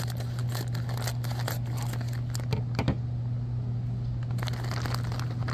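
Thin clear plastic toy bag crinkling and tearing as it is opened by hand, with a pair of sharp clicks about halfway through.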